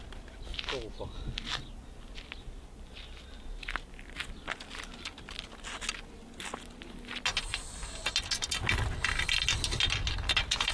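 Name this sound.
pigeon wings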